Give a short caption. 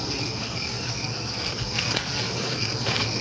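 Crickets chirping in an even, repeating rhythm as a night-time chorus, with a few faint clicks through it.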